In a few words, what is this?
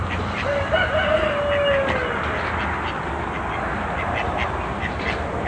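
duck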